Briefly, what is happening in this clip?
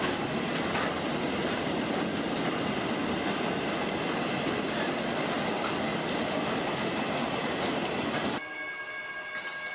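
Freight train hopper wagons rolling past at close range: a steady, loud rumble and rattle of wheels and running gear, with a few sharp clicks over the rail joints.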